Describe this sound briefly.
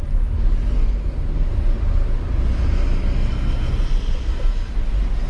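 Steady low rumble of a car driving on a city road, engine and tyre noise.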